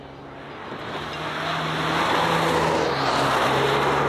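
Volkswagen T-Roc R's turbocharged 2.0-litre four-cylinder and its tyres as the car is driven past on a track in race mode. The sound grows steadily louder as it approaches and is loudest as the car passes, about three seconds in.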